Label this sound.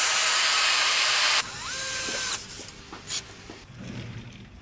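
router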